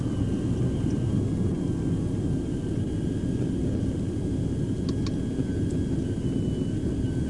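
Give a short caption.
Steady low vehicle rumble at a roadside traffic stop.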